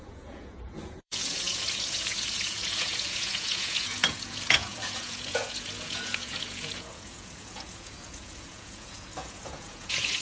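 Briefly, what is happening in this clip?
Butter sizzling and bubbling in a metal pan while a spoon stirs it, a steady hiss that changes in strength from one cut to the next.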